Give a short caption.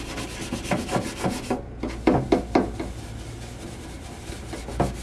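Scrubby pad rubbing quickly back and forth over a pan coated in baking soda, scouring off brown stains at the pan's edges.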